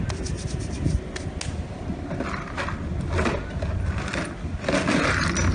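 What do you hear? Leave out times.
Spray-paint artist working with aerosol cans and tools.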